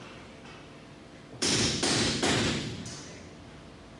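Hammer striking metal: three blows in quick succession, each ringing briefly.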